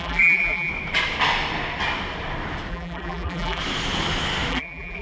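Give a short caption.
Ice hockey play around the net: skates scraping the ice and sticks and puck clattering.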